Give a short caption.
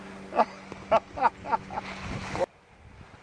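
A person laughing heartily in a quick run of "ha-ha" bursts that thins out into a few separate chuckles, over a steady low hum.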